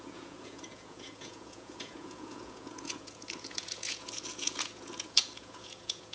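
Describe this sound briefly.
Small wooden spoon stirring in a miniature copper saucepan, scraping and tapping lightly against the pan, over a steady low hum.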